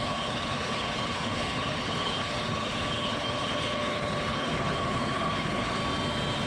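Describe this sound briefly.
Goodman propane furnace running after its tripped rollout switches were reset: a steady fan-motor whine over a rush of moving air.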